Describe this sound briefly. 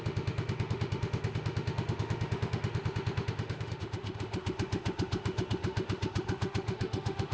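Small engine of a motorized outrigger boat (bangka) running steadily with a rapid, even putter.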